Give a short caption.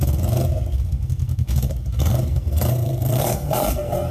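Side-by-side UTV engine revving up and down as it crawls over rocks.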